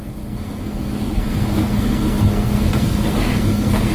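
Room tone with a steady low hum, growing slightly louder over the seconds.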